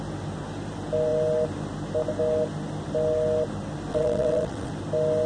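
Telephone busy signal heard through a smartphone's speakerphone: a two-tone beep, half a second on and half a second off, repeating about once a second from about a second in, one beep briefly broken. The number being called is busy, so the call is not getting through.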